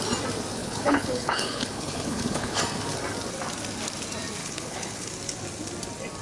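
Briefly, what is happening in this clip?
Slices of wagyu sirloin sizzling steadily on a tabletop yakiniku grill.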